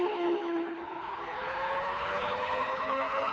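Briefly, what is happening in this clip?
Federal Signal 3T22 outdoor warning siren sounding the wailing attack signal.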